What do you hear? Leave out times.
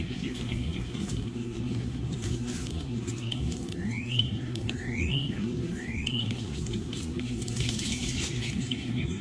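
A songbird whistling clear rising notes, in groups of two or three with pauses between, over a steady low hum. Faint scattered clicks.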